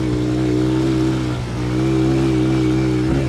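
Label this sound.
motorcycle engine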